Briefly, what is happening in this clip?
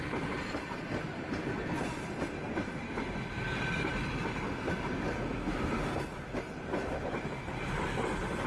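Passenger train hauled by a ChS4T electric locomotive passing close by, the coaches' wheels clattering over the rail joints.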